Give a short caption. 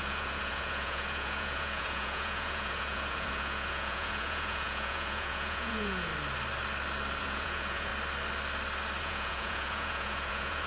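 Kia Cerato 2's petrol engine idling steadily during an injector flush, running on cleaning fluid fed into its fuel rail.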